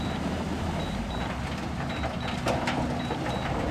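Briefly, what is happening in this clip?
Diesel engines of heavy dump trucks and a wheel loader running steadily, while rock and dirt loads slide out of raised tipper beds with repeated knocks and clattering.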